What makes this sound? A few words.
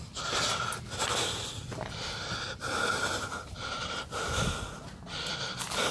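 breathing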